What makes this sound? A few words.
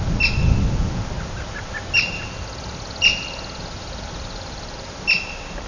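animal call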